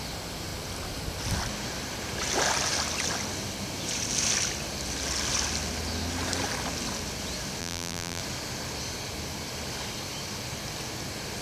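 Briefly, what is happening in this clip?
Calm, shallow seawater lapping faintly at the shore, with a few brief soft splashes.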